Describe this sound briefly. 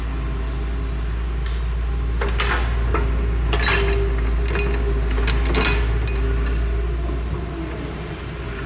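Excavator's diesel engine running steadily as a low rumble while it digs, with a few sharp knocks.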